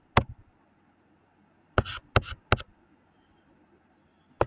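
Sharp plastic taps of a stylus on a pen tablet: a single tap near the start, a quick run of about four taps about two seconds in, and one more near the end.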